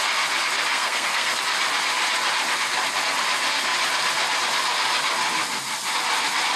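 Kitchen faucet running a steady stream of water onto lead air rifle pellets in a plastic colander, a constant hiss of splashing water.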